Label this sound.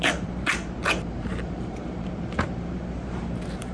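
sandpaper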